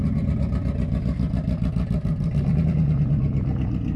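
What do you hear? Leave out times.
A 2003 Ford F-250 pickup's engine starts and keeps running. It is revved up and settles back down several times.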